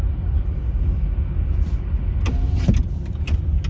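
Steady low rumble of a car's engine and tyres on the road, heard from inside the cabin while driving. About two and a half seconds in there is a short gliding pitched sound, and a few faint clicks.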